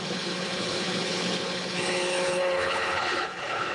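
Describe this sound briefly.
CNC 3018 Pro Max desktop mill cutting a deep groove into a clear acrylic block with an end mill.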